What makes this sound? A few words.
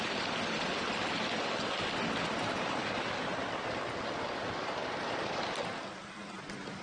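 model train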